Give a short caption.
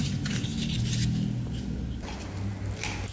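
Cloth rag rubbed over a leather sheath on a workbench, with soft handling and a couple of light clicks.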